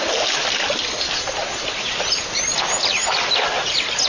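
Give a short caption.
Outdoor ambience of birds chirping.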